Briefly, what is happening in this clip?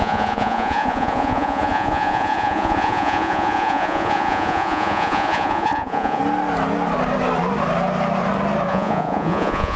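Drift car engines revving, the engine note climbing and falling again and again through a close tandem slide, with tyres squealing. It is heard from inside the chase car's cabin.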